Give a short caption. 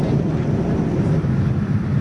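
Steady cabin noise of a Boeing 787-9 airliner in flight on its descent.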